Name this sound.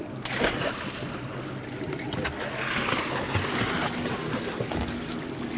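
outboard motor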